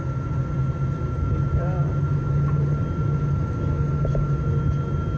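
Cabin noise of a Boeing 777-200ER rolling slowly on the ground, heard from a window seat over the wing: a steady low rumble from its GE90 engines with a thin, steady high tone over it.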